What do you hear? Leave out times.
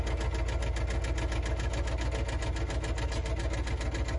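Humvee's V8 diesel engine running loud, heard from inside the cab, with a rapid, even knocking clatter: the engine has a rod knock after running on low oil pressure.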